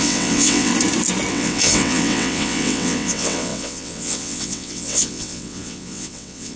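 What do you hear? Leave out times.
Light scrabbling and rustling on bark-chip substrate with scattered small clicks, as a frilled dragon is fed crickets from metal tongs.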